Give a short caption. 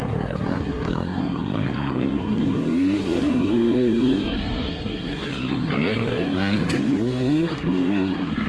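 Sherco 300 enduro motorcycle engine being ridden hard, its pitch climbing under throttle and dropping back over and over as the rider accelerates, shifts and backs off, with occasional sharp knocks over rough ground.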